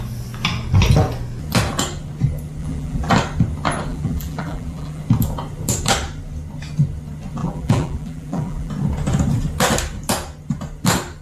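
Clicks and knocks of a body-powered prosthetic arm's metal hook and wrist unit being handled against a table, with one sharp click about seven and a half seconds in, over a low steady hum.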